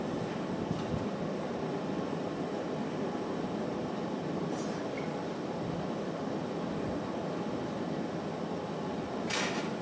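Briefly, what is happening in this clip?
Steady roar of a glassblowing studio's gas-fired glory hole and ventilation.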